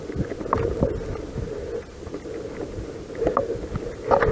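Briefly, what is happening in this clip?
Mountain bike riding fast down a dirt forest trail, heard from a camera on the bike: a low rumble of tyres and wind, broken by sharp rattles and knocks of the bike over bumps and roots.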